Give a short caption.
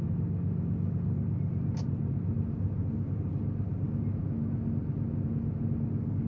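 A car's engine and road noise heard from inside the cabin while driving.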